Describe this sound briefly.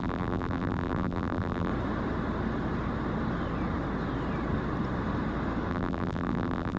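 Steady, even background noise, like distant traffic, with a few faint, short, high chirps now and then.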